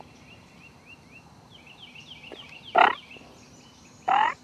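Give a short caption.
Turkey calls.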